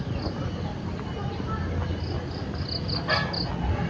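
Insect chirping: short high chirps, the same pitch each time, a couple at the start and then a quick run of them past the middle, over faint outdoor background noise. A brief sharp click about three seconds in is the loudest sound.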